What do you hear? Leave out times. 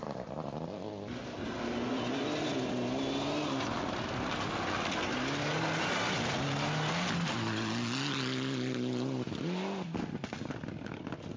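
Rally car engines driven hard on a gravel stage, pitch climbing and dropping as the cars shift gear and lift off.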